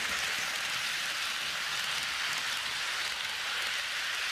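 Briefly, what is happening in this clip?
Several HO scale model trains rolling on sectional track laid on a wooden floor: a steady rushing rattle of small wheels on the rails.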